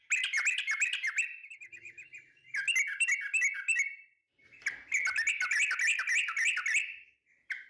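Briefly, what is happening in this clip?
Yellow-vented bulbul (trucukan) singing.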